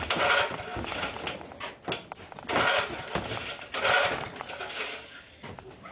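Small 2 hp tiller engine being pull-started cold: about four or five bursts of the engine turning over and sputtering, each falling away without the engine keeping running. The carburettor has just been redone, but the engine still won't run right.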